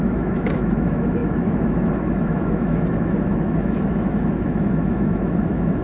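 Steady cabin roar of an Airbus airliner in flight, jet engines and rushing air heard from inside the cabin, with a faint click about half a second in.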